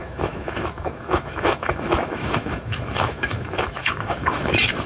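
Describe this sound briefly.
Close-miked eating: crisp bites and chewing of raw salad slices.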